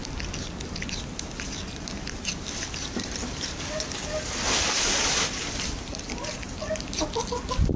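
A cat chewing on a chicken bone: quick, small wet clicks and crunches from its mouth and tongue. There is a brief hissy rustle about five seconds in, and a couple of low thumps near the end.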